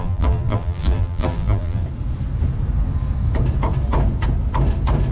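Sharp knocks and clicks, irregular at about two to four a second, over a steady low rumble.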